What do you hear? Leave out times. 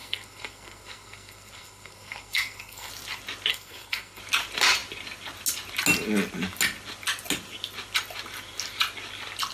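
Corn on the cob bitten and chewed close to the microphone.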